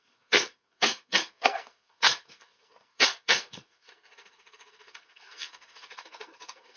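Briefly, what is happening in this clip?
Pneumatic staple gun firing staples through leather into a wooden seat board.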